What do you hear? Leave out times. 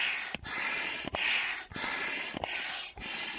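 Hand pump forcing air through a hose into a giant inflatable duck.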